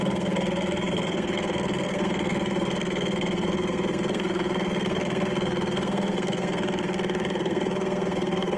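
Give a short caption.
Milling machine running steadily, its 10 DP gear cutter cutting a tooth in a 13-tooth gear blank: an even machine hum with a strong low drone.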